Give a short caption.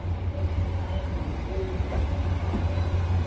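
KiHa 200 series diesel railcar pulling into a station, its diesel engine rumbling steadily.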